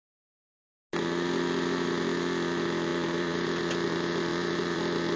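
.46 two-stroke glow model-airplane engine on 10% nitro fuel running at a steady, constant speed. The sound cuts in about half a second in with the engine already running.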